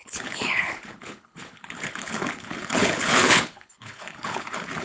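Gift wrapping paper crinkling and tearing as a pit bull rips open a present with its mouth, in several bursts with short pauses between, loudest about three seconds in.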